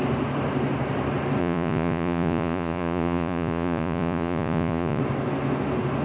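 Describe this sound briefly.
Cabin noise inside an MCI D4500CL coach cruising at highway speed: its Cummins ISM diesel runs with a steady low drone under loud, even tyre and road noise.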